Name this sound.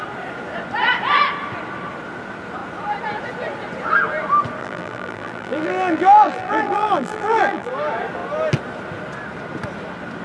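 shouting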